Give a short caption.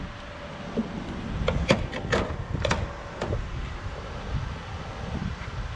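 Gas pump nozzle being handled and hung back in its holster: several sharp clacks and knocks, over a steady low rumble of vehicles.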